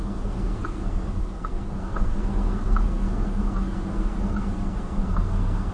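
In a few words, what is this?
car horn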